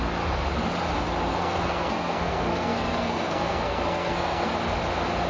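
Loud, steady mechanical rumble and hum of fairground ride machinery, with no distinct knocks or breaks.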